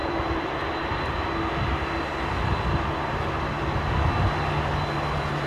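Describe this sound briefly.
Boeing 747-400 freighter's four jet engines running at taxi power as the aircraft rolls slowly on the ground.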